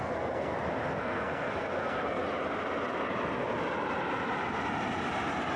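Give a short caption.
Boeing 737 jet airliner passing low on final approach with its landing gear down.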